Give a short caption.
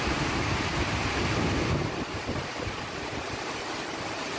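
Heavy rain pouring down in gusty wind, a steady loud rush of water splashing on cars and ground.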